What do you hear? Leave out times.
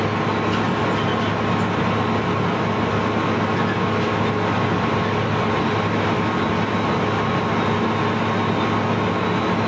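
Steady drone of a sand barge's unloading machinery running continuously, an engine-like hum with several steady tones.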